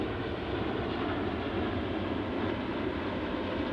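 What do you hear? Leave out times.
Jet airliner on landing approach: a steady rush of jet engine noise with faint whining tones.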